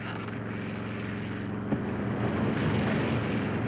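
Propeller airplane engines droning steadily inside the cabin, with the rush of air through the open cabin door growing a little louder. A single sharp click comes about two seconds in.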